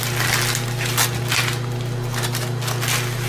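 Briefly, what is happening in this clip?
Plastic and paper crinkling and rustling in short, irregular bursts as a rolled diamond painting canvas in its clear plastic sleeve and its backing paper are handled, over a steady low hum.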